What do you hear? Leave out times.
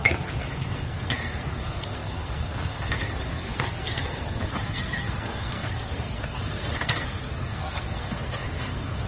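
Steady high insect buzzing over a low background rumble, with scattered small clicks as chili stems are pulled off and chilies dropped onto a steel tray.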